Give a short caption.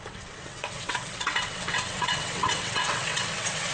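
Food frying in hot oil in a pan, sizzling steadily.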